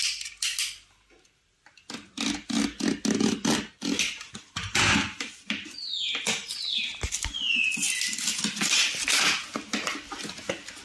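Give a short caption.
Camera packaging being opened by hand: cardboard and plastic rustling, scraping and sliding.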